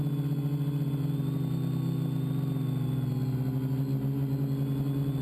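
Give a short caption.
Multicopter's electric motors and propellers humming loud and close, heard from a camera mounted on the craft itself.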